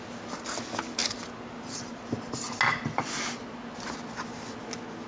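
Small handling noises on a workbench: light clicks and taps of hard objects and brief rustles as a legal pad is picked up and moved, with one sharp click about two and a half seconds in. A faint steady hum runs underneath.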